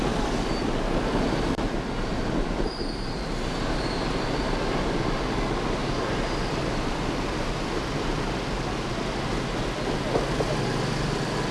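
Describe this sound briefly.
Steady motorbike and city traffic noise heard from the back of a moving motorbike: engine, tyre and wind noise.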